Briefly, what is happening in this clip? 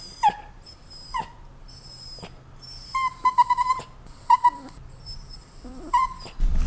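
Italian greyhound whining through its nose: a string of short, high-pitched cries.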